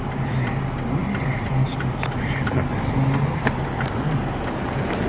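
Vehicle engine idling with a steady low hum, with a few light clicks over it.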